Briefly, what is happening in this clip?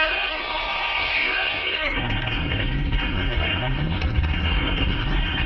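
Wisconsin & Southern freight train rolling past with steady wheel noise from the cars on the rails.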